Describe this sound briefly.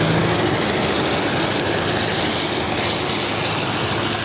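Heavy diesel truck running loud and steady.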